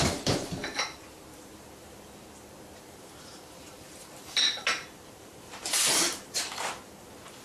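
China teacup and dishes clattering on a table at first, then one sharp ringing clink of the cup on its saucer near the middle. A brief loud rush of noise comes about five and a half seconds in.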